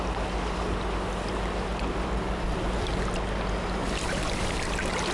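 Steady rush of a shallow freestone river running over stones, growing a little louder and hissier about four seconds in.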